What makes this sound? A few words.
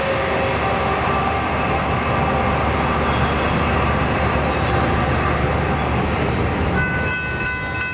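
train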